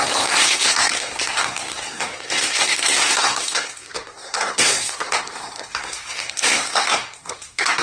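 Clear plastic packaging crinkling as a child's sweater is handled and pulled out of its wrapper, crackling on and off with short pauses.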